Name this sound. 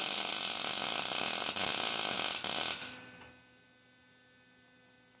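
welder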